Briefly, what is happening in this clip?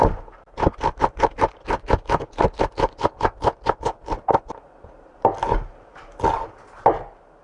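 Chef's knife chopping green onion on a wooden cutting board: a few strokes.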